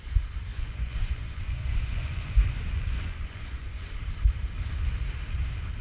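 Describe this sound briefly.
Wind buffeting the microphone of an action camera worn by a kiteboarder as the board skims choppy water.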